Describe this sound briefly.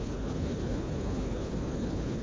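Steady low rushing of creek water pouring over a low concrete weir.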